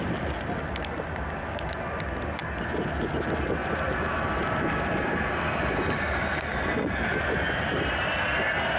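Avro Vulcan's four Olympus jet engines, a steady rumble with a whine coming through about halfway, growing louder as the bomber approaches. Short clicks are scattered through it.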